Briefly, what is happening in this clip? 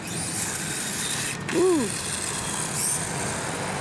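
Electric motor of a radio-controlled motorcycle whining up and down in pitch as it speeds up and slows on asphalt, over steady road traffic noise.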